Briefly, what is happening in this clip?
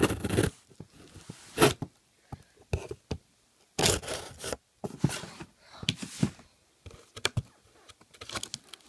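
Packing tape on a cardboard shipping box being slit with a scissors blade and torn, with cardboard flaps scraping and rustling as the box is pulled open. It comes in irregular bursts with short pauses between.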